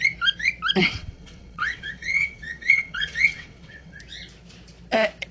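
Cockatiel singing: a fast run of short rising whistled notes, about four to five a second, breaking off about half a second in, then a second run of whistles that thins out into a few scattered notes.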